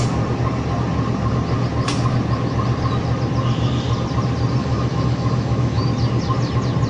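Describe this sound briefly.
Diesel-electric CC 201 locomotive idling with a steady low engine hum. A few sharp clicks and faint short high chirps sound over it.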